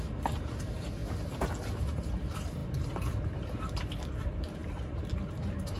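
A small dog biting and chewing a piece of raw napa cabbage held out by hand, with faint scattered crunches and clicks over a low steady background hum.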